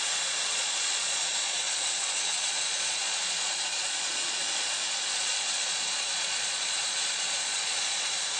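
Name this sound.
torch flame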